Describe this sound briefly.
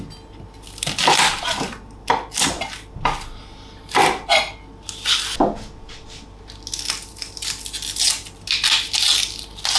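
A chef's knife cutting vegetables on a wooden end-grain cutting board, making sharp knocks as it strikes the wood.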